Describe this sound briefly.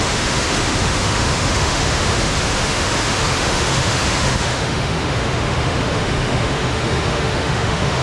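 Khandadhar waterfall, a tall waterfall, falling with a loud, steady rush of water that never breaks.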